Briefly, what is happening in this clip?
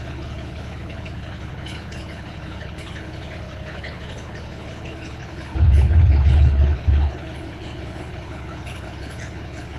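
Freshly rebuilt engine of a 1979 Chevrolet Caravan idling steadily on its first start.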